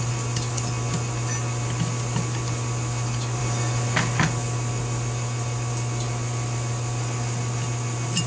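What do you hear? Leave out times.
Scattered light metallic clicks and taps as a screwdriver turns brass main jets into a Holley 4000 carburetor float bowl and the parts are handled, over a steady low hum.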